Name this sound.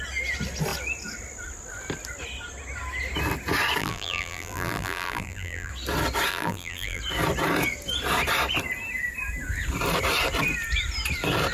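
cleaver chopping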